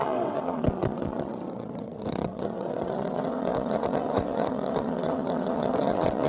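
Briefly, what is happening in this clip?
Home-built 550cc four-cylinder two-stroke engine made from Kawasaki S1 parts, running on open carburettors and unsilenced header pipes. It catches straight away on its first start.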